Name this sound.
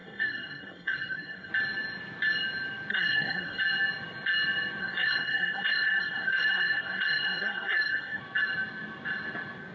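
train bell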